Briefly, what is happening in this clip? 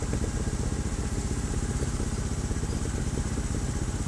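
Trials motorcycle engine idling steadily.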